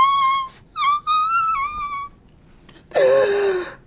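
A woman's voice making two long, high-pitched squeals, then a lower, breathy moan that falls in pitch near the end.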